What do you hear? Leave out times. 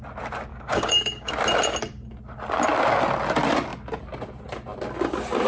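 Whoppers malted milk balls poured from their cardboard box into glass dessert bowls: bursts of small hard balls clattering and clinking against the glass, which rings briefly. There are about six pours.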